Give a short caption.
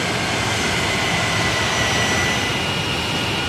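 Jet engines of a KC-135 Stratotanker running as it taxis to its stand: a steady rushing noise with several high whining tones.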